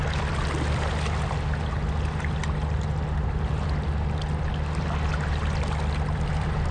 Langel, Köln, Deutschland - Rheinufer / Bank of the Rhine
Wellen plätschern, im Hintergrund brummt ein kleines Schiff. / Waves rippling. In the background hums a little ship.